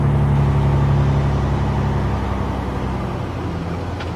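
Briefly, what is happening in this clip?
Semi-truck's diesel engine heard from inside the cab, pulling away and accelerating through the gears.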